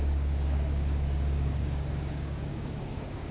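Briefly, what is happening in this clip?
Boat engine running with a steady low drone, over the rushing hiss of water churning in the wake.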